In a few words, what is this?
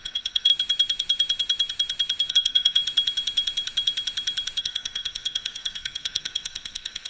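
watch movement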